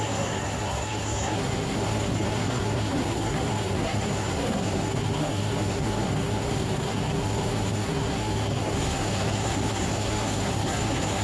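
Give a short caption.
Heavy-truck diesel engine running steadily while the tri-axle dump truck's raised dump box is lowered.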